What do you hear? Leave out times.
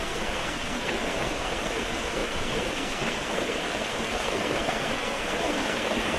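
Shallow rocky forest stream flowing over stones: a steady sound of running water.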